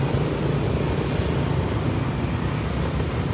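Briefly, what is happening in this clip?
Steady low rumble of motor vehicle engines, with no change in pitch or level.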